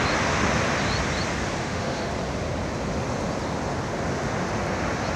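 Steady rush of ocean surf breaking on a sandy beach, mixed with wind on the microphone, with a few faint high chirps.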